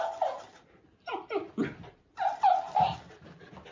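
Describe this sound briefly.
A dog whining in high-pitched, wavering cries, in three bursts.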